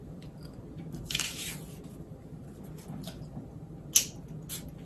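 Perfume atomizer giving a short spray hiss onto a paper test strip a little over a second in, followed by faint handling ticks and one sharp click of the bottle about four seconds in.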